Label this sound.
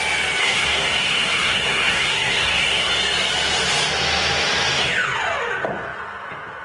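table saw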